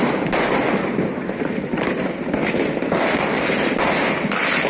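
Many aerial fireworks going off at once: a continuous crackle of bursting shells with sharp bangs standing out every second or so.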